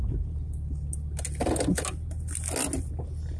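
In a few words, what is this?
car horn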